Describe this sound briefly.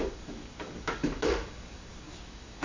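A few light knocks and clicks.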